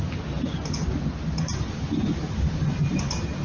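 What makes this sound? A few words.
computer mouse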